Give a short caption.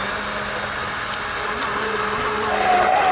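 Electric motor of a 3D-printed RC racing catamaran whining at speed over the hiss of water.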